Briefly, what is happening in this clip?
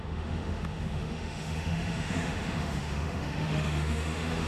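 Engine of a tracked over-snow vehicle running, its pitch rising and falling with the throttle as it drives.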